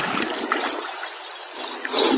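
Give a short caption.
Swimming pool water sloshing and lapping close to the microphone, with several short splashes from swimmers moving through it.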